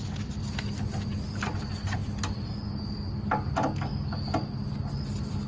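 Scattered light clicks and taps of a T20 Torx driver working screws loose, most of them between about one and a half and four and a half seconds in, over a steady low hum and a faint high whine.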